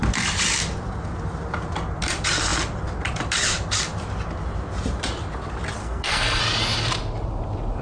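Cordless drill/driver working screws in the window frame. It runs in several short bursts, then one longer run of about a second near the end with a thin high whine.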